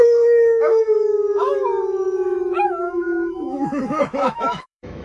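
Dog howling: one long howl held on a single pitch and sinking slowly for over three seconds, then wavering and breaking up before it cuts off.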